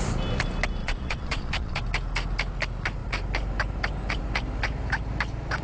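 Motorcycle running at low road speed with a steady low rumble, under a rapid, even clicking about five times a second.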